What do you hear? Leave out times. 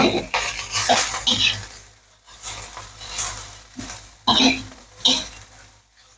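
Metal spatula scraping and clinking against a stainless steel wok in repeated strokes as shredded carrot and onion are stir-fried, with light sizzling in the pan.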